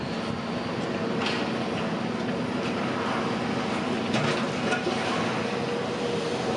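Steady mechanical rumble with a constant low hum under an even wash of noise, broken by a couple of faint knocks about one and four seconds in.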